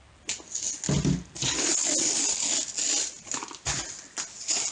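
Adhesive tape being peeled off a rolled diamond-painting canvas, with crinkling of the canvas's plastic film, in uneven rustling pulls. A soft thump comes about a second in.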